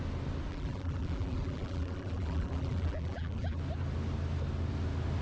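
Churning white water of a boat's wake rushing loudly and steadily past close by, with a low steady drone underneath.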